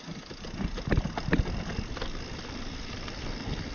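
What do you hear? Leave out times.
E-mountain bike riding a dirt forest trail: tyre rolling noise and rattling, with wind buffeting the camera microphone.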